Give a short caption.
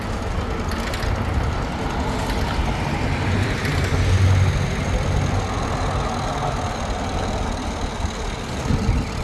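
Bicycle being ridden along a paved bike path: a steady low rumble of tyres and wind on the microphone.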